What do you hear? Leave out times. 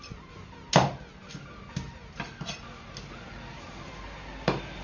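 A large knife scaling a rohu fish on a wooden chopping block.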